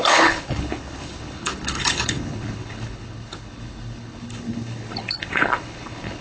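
Small clicks and clinks of hand tools and a hand-held brake bleeder being handled at a motorcycle's rear brake caliper bleed nipple: a louder rustling knock about half a second in, then a few short clicks, and sharper clicks near the end.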